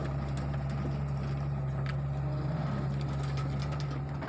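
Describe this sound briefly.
Hitachi Zaxis 48U mini excavator's diesel engine running steadily, with irregular knocks and clanks from its tracks as it crawls down off a trailer and its ramps.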